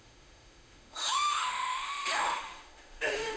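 A person screaming: a loud cry begins about a second in, holds one pitch for about a second, then falls away. A short vocal sound follows near the end.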